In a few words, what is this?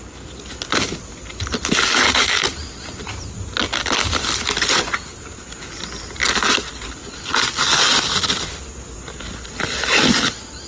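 bamboo shoot husk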